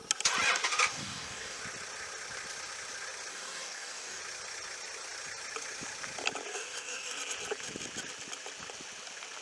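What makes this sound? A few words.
car engine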